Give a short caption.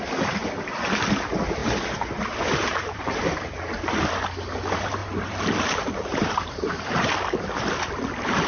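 Legs wading through knee-deep floodwater.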